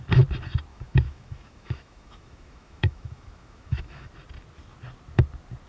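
Wind buffeting a handheld action camera's microphone in uneven low rumbles, with a handful of sharp clicks and knocks from the camera pole being handled.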